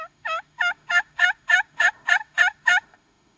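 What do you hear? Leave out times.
Hen turkey yelps on a turkey call, loud and close, in three runs.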